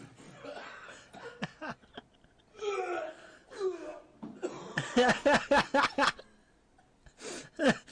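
Laughter, loudest in a run of quick pulsing bursts a little past halfway and again near the end, with other short breathy vocal sounds before it.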